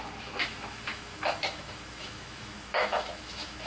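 Small plastic Play-Doh tubs and lids being handled and set down on a countertop: a few faint, scattered light clicks and knocks.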